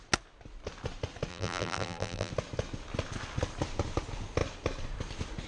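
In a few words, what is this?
paintball marker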